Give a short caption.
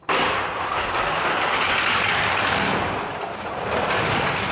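Die-cast Hot Wheels cars running down orange plastic track and through the loop, clattering into the finish-line gate, in three runs.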